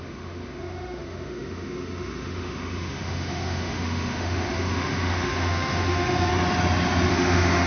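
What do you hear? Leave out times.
MTU DS180 diesel generator set running steadily, its John Deere 6068HFG85 inline six-cylinder diesel engine giving an even hum.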